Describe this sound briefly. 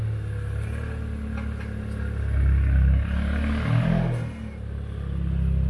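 Ford Fiesta ST engine running with a steady low exhaust note through a sports cat exhaust.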